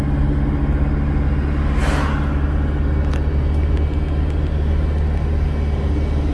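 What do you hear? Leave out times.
A car's engine and road noise heard from inside the moving car: a steady low rumble and hum.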